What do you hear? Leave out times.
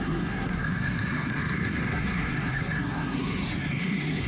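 A paraglider tow machine's engine runs steadily and grows louder as the tow gets under way.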